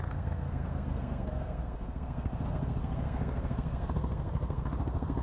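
Yamaha MT-07's 689 cc parallel-twin engine running at low revs as the bike slows on a closed throttle, a steady low pulsing rumble with wind and road noise.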